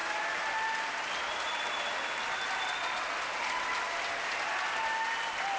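Concert-hall audience giving a standing ovation: steady applause with scattered cheering voices over it.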